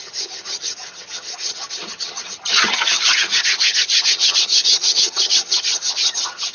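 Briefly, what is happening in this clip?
Steel wool scrubber rubbed hard and fast over the singed, charred skin of buffalo legs in a basin of water, a rapid rasping scrape of many quick strokes, scouring off the burnt hair and char.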